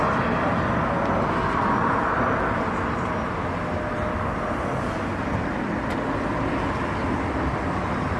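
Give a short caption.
Steady outdoor background noise with a low vehicle rumble, without distinct events.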